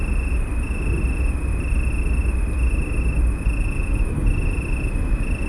Stadtgarten, Köln - night ambience with crickets, jogger, train and churchbells
Köln, Stadtgarten, night ambience with crickets, jogger, train and 10pm churchbells
(Sony PCM D50, Primo EM172)
Köln, Germany